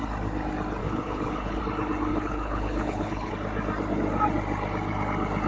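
Tanker truck's diesel engine running as the truck drives across the yard: a steady low engine rumble with a constant hum.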